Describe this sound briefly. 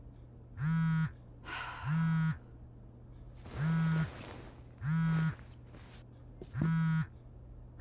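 A mobile phone vibrating with an incoming call: three pairs of short buzzes.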